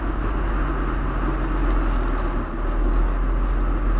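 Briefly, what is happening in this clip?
Steady road and engine noise of a car driving, heard from inside the cabin: a low rumble with tyre hiss.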